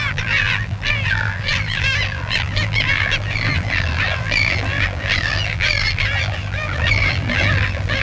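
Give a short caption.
A flock of black skimmers calling: many short, overlapping calls in a dense chorus.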